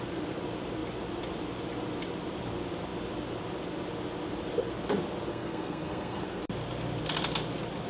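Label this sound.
ratchet wrench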